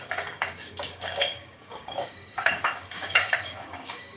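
Peeled garlic cloves packed by hand into a glass pickling jar: a run of light knocks and clinks against the glass, some ringing briefly.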